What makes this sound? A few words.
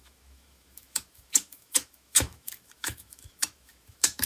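slime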